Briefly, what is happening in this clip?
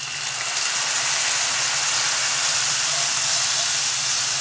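Pork and green chillies sizzling in hot oil in a frying pan.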